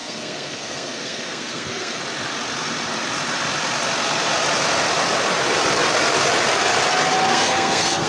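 New Holland tractor pulling a plough, its engine getting steadily louder as it approaches and passes close by.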